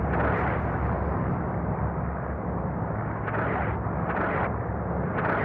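Steady aircraft engine drone with four blasts of explosions breaking over it, about half a second in and then three in quick succession in the second half.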